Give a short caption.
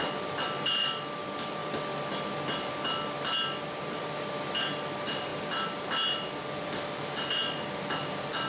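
A forge's air blower runs with a steady hum and hiss.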